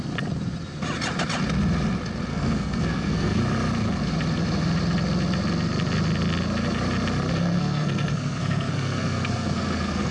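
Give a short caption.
Aprilia sportbike engine heard from on board with wind rush, the bike slowing off the track with changing revs and gear changes.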